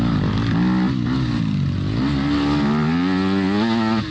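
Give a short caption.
Yamaha YZ250FX single-cylinder four-stroke dirt bike engine being ridden hard, its pitch rising and falling over and over as the throttle is opened and shut and the gears change, with some clatter from the bike over the rough trail.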